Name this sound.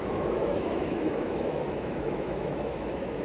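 electric train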